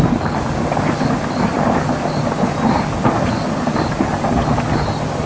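Merapi's lava-dome rockfalls: glowing blocks tumbling down the volcano's flank give a steady low rumble scattered with many small crackles and clatters.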